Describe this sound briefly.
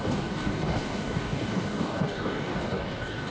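Electric suburban local train running, heard from its open doorway: wheels clattering irregularly over the rails and points as it changes track onto the single line, with a thin steady high whine.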